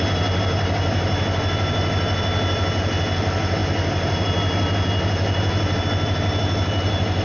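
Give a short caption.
Train locomotive running, heard from inside the driver's cab: a steady low engine hum with faint, even whining tones above it.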